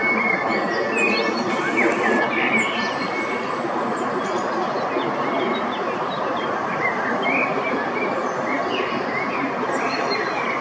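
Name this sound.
birds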